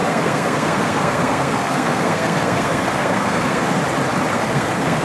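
A small mountain creek rushing over rocks, a steady, even rush of water.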